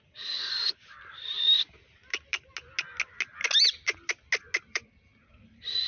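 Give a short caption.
Caged rose-ringed parakeets calling: a few harsh, raspy screeches.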